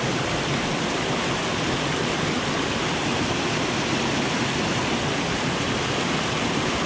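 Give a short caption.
Rushing creek water, a steady hiss of water tumbling over rocks.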